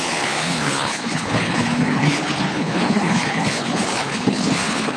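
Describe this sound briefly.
Motocross bikes racing on a dirt track, their engines revving up and down as riders pass.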